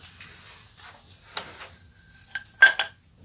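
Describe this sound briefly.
Pressed-glass chandelier pieces being handled.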